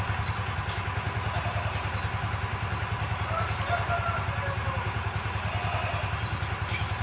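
Diesel engine of an irrigation water pump running steadily with a fast low throb, pumping water to rice fields.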